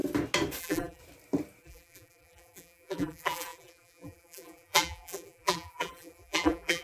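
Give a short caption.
Wooden spoon knocking and scraping against a stainless steel pot while stirring grated tomato, onion and peppers, in quick irregular strokes.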